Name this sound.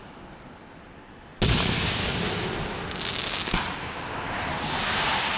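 fireworks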